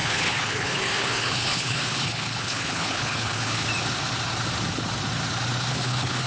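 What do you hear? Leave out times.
Diesel engine of an Isuzu bucket truck running steadily at idle, a continuous low hum.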